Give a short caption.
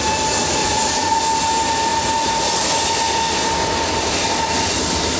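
Airbus A320neo's CFM LEAP-1A turbofans whining as the airliner taxis, with a rushing jet noise underneath.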